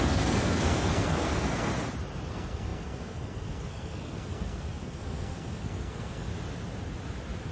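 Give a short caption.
Heavy storm surf and wind on the microphone in three spliced clips.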